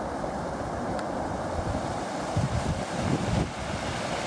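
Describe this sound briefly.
Muddy floodwater rushing through a wadi in spate, a loud, steady roar of churning rapids.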